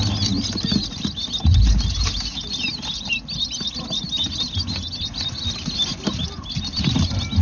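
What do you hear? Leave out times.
Quail chicks pecking at crumbled feed in a plastic feeder tray: a busy patter of small taps.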